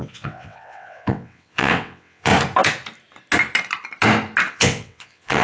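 Hatchet splitting firewood into small kindling on a log chopping block: a run of sharp wooden chops, a few light ones at first, then louder strikes about two a second from about one and a half seconds in.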